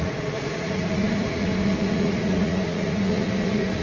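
3D printer running a print: a low motor whine that keeps stopping, starting and changing pitch as the print head moves, over a steady fan hum and hiss.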